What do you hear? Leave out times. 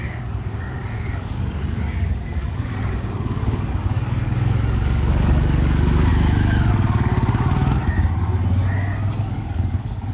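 Village street ambience.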